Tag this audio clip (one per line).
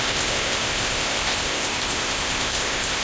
Nature
Loop
Rain